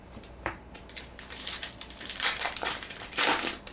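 Foil trading-card pack crinkling as it is handled and torn open, in irregular crackles that grow louder, with the two loudest near the middle and towards the end.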